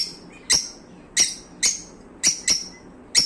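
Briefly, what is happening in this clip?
Lutino peach-faced lovebirds chirping: sharp, high-pitched chirps in quick clusters, with short pauses between the runs.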